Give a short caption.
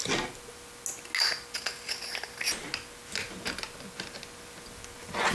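Scattered clicks, taps and scrapes of hands handling a flashlight battery tube holding two 26650 lithium-ion cells and touching multimeter probes to it.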